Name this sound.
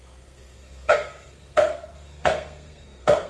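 knocking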